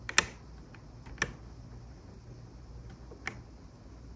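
A few small, sharp plastic clicks as a plastic pry tool works at the clips and butterfly-mechanism parts in a 2018 MacBook Pro's spacebar well: a quick pair near the start, another about a second later and one more about three and a half seconds in.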